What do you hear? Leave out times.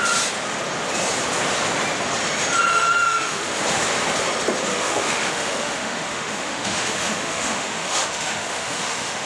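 Freight train of flat wagons loaded with long lengths of rail rolling past close by, its wheels clattering over the rail joints, with several brief high-pitched squeals.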